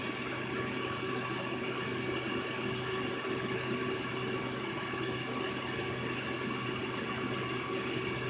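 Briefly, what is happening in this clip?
Aquarium filter running: a steady rush of water with a faint, even pump hum, unchanging throughout.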